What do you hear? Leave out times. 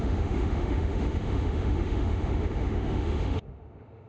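Steam locomotive No. 9351, a GWR 2-6-0, double-heading with 'Manor' 4-6-0 No. 7822, runs slowly along the platform with a loud, steady rumble.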